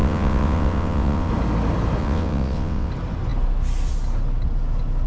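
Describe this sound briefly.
Semi-truck diesel engine running, heard from inside the cab.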